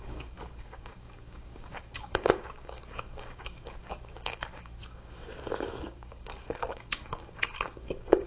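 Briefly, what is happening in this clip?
Close-miked chewing of pork with crunchy cartilage, with many sharp crunching clicks.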